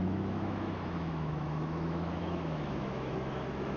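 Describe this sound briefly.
Heavy military vehicles driving past at close range: diesel engines of a wheeled backhoe loader and armored vehicles, the engine note rising and falling again and again as they accelerate and shift gears.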